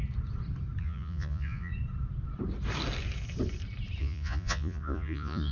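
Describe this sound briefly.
Birds chirping over a steady low rumble.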